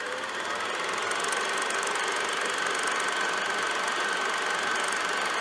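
A steady, noisy drone with a faint high whistling tone running through it, swelling in over the first second.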